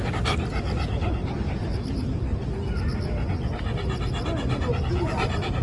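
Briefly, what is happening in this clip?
Small white mixed-breed dog panting in a quick, even rhythm with its mouth open.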